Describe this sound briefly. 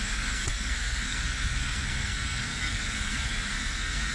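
Two mallard drakes fighting.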